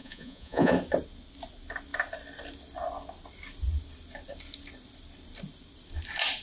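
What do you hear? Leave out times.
Light metallic clicks and taps of the enamelled sheet-metal hood and hinge of an old train lantern being fitted together, a wire hinge pin sliding into place.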